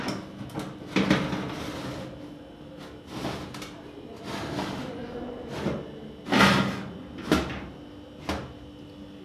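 Metal baking tray and wire oven rack scraping and clanking as they are slid back into an oven: a string of separate scrapes and knocks, the loudest about six seconds in.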